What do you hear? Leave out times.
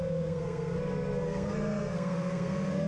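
FPV quadcopter's Hypetrain Vanover 2207.5 1860KV brushless motors and propellers whining at a fairly steady low throttle, heard from the onboard camera, the pitch wavering and shifting slightly as the throttle changes.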